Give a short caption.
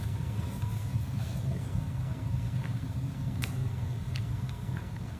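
Steady low rumble of room noise with a faint thin hum, broken by a few faint sharp clicks and taps.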